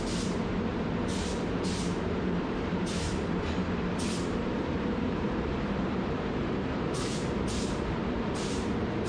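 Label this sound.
spray gun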